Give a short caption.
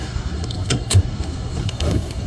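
Plastic electrical connector being pushed by hand onto a car's ignition switch: scattered small plastic clicks and rattles of the connector and wiring as it is seated and snaps into place, over a steady low hum.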